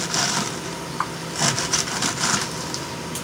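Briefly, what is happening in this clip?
Kitchen knife chopping lettuce on a cutting board: irregular crunching cuts and knocks of the blade on the board, coming in short runs with pauses.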